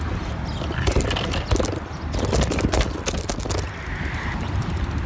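A bicycle rattling and clicking as the rider gets off and handles it, with a run of sharp knocks in the middle and a fast even ticking near the end. Wind rumbles on the phone's microphone throughout.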